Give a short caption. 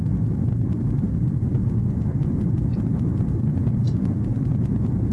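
Steady low rumble of an airliner cabin in flight: engine and airflow noise heard from inside the passenger cabin.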